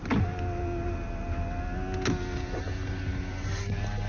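Car power window motor running, a steady whine with a sharp click a little past two seconds in, over the low hum of the idling car.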